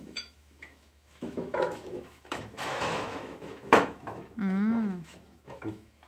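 Wooden clacks and knocks from a hand loom as the woven cloth on its front beam is handled, with a rustle of fabric and a few sharp clicks, the loudest about four seconds in. A short voiced 'mm' comes just before the end.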